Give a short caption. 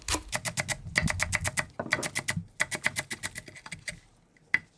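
Chef's knife rapidly slicing a large green onion on a wooden cutting board.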